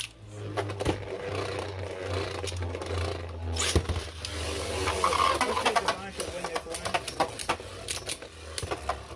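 Two Beyblade Burst tops, Ultimate Valkyrie and Divine Belial, spinning in a plastic stadium just after launch: repeated sharp clacks as they hit each other and the stadium wall, over a steady low hum.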